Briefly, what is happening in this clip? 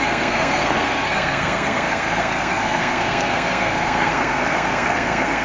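Small petrol engine driving a belt-driven flail mulcher, running steadily under load as the flails chop grass, over the compact tractor's own engine.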